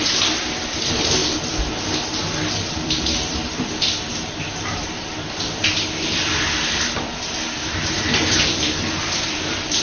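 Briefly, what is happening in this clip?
Shower water spraying steadily from an overhead shower head and splashing, a continuous hiss that swells and dips unevenly.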